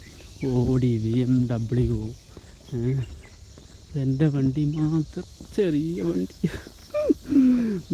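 Steady high-pitched chirring of insects in the background, heard under a man talking.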